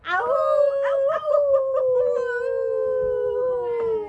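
A woman and a boy howling like wolves together: one long howl that swoops up at the start and then slowly sinks in pitch.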